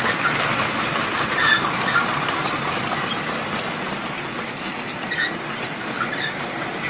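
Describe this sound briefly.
Model railway trains running on the track: a steady rolling rattle of locomotives and wagons with small clicks of wheels over rail joints. It swells and fades as the trains pass.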